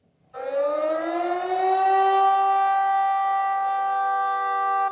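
A siren starting suddenly and winding up in pitch for about a second and a half, then holding a steady multi-note tone.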